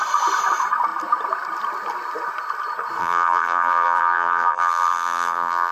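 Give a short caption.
Scuba diver breathing underwater through a regulator.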